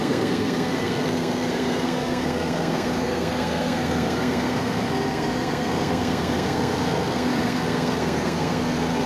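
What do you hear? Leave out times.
Ercoupe light aircraft's air-cooled flat-four piston engine and propeller running steadily in flight, heard from inside the cockpit.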